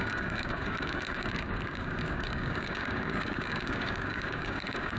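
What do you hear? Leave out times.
Heavy rain, with drops ticking sharply on a motorcycle-mounted camera over muffled wind and wet-road noise from the moving bike.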